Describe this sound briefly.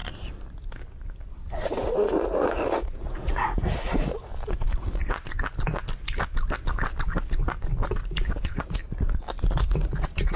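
Person eating braised marrow bones: chewing and biting, with many quick crunchy clicks.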